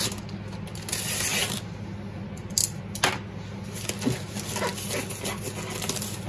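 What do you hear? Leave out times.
Black plastic mailer bag being torn open by hand, the plastic rustling and crinkling in short irregular bursts.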